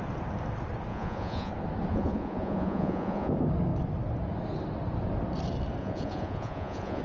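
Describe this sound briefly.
Steady rumble of road traffic on the bridge overhead.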